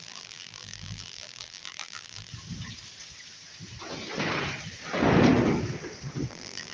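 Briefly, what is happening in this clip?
A hailstorm: hail and rain falling steadily, with many small scattered ticks of hailstones striking.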